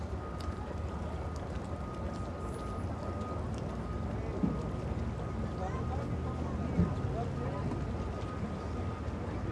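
An engine idling with a steady low rumble and a faint steady whine above it, under faint distant voices and a couple of small knocks.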